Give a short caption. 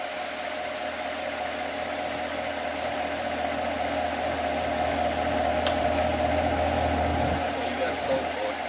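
Chevrolet Corvette Stingray's 6.2-litre LT1 V8 idling with a steady hum.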